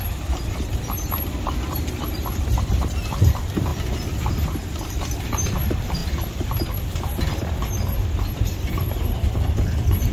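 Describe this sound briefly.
Hooves of a carriage horse, a Welsh pony crossed with Standardbred, clip-clopping at a steady walk on a paved street as it pulls an open carriage, over a low steady rumble.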